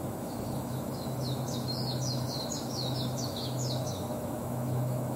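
Japanese white-eye singing: a fast, high twittering phrase of quick down-slurred notes lasting about four seconds. A low hum comes and goes underneath.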